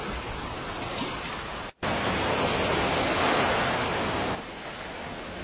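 Ocean waves rushing and breaking: a steady wash of surf. It cuts out for an instant about two seconds in and turns quieter a little past four and a half seconds.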